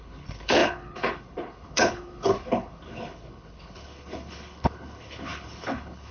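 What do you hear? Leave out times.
Several sharp knocks with a brief metallic ring.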